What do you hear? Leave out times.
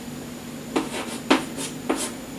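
Chalk writing on a chalkboard: a quick, irregular run of short taps and scratches as the letters are stroked out.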